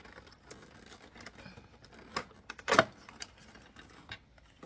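Cardboard advent calendar door being pried open and a small cardboard product box pulled out: scattered light taps and rustles of card, with a sharper knock about three seconds in.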